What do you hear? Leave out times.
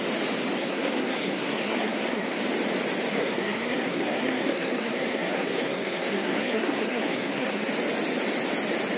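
Steady rushing of turbulent floodwater churning in the channel below a dam's sluice gate, the river running high and overflowing.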